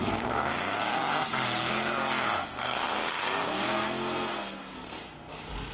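Car engine revving hard in repeated pulls, its pitch climbing and dropping about three times before falling away near the end, as the car spins its wheels on the road.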